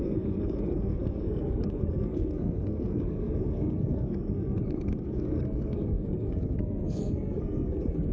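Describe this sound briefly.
Steady rumbling wind buffeting on the microphone of a bike-mounted action camera, with the bike riding at speed on a descent.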